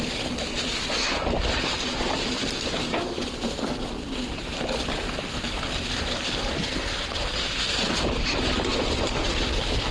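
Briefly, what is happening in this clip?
Mountain bike riding along a dirt trail covered in dry fallen leaves: the tyres rustle and crunch through the leaves, and the bike knocks and rattles over bumps, with wind noise on the microphone.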